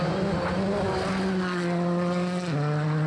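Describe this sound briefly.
Rally cars on a gravel stage, their turbocharged four-cylinder engines revving hard.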